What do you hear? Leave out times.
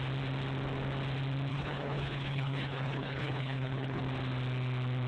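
HobbyZone Cub RC plane's electric motor and propeller, heard from the on-board camera, running as a loud, steady drone in flight.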